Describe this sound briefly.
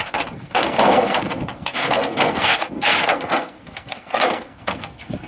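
Sheet-metal chimney pipe flashing being pushed and slid under asphalt roof shingles: irregular scraping and rubbing of metal on shingles, in a run of short bursts.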